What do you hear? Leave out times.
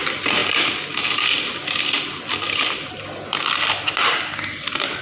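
Knife sawing through the crumb crust of a deep-fried egg katsu.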